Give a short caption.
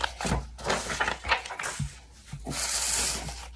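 Paper and small objects being handled and sorted: rustling and light knocks.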